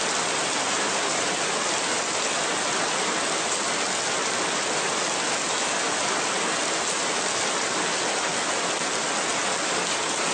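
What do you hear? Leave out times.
Heavy rain falling steadily on a roof, a dense, even hiss that does not change.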